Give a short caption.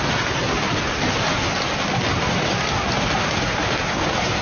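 Heavy hail pelting a car: a dense, steady clatter of many small impacts.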